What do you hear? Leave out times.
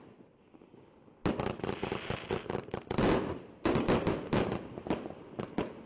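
Multi-shot consumer firework cake of 142 shots of 1.2-inch calibre firing rapid volleys of sharp launch bangs and aerial breaks.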